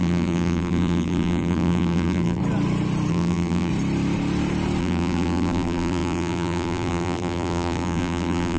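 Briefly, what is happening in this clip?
Small motorcycle engine pulling under way.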